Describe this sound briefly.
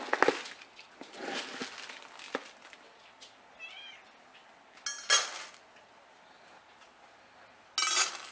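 Dry pet food rattling into metal pet bowls and the bowls clinking, in several short loud bursts. A cat meows briefly between them.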